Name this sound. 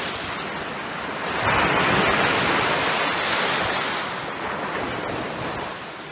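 ocean waves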